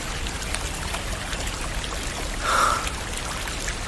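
Steady rush of flowing water, with a short faint sound about three seconds in.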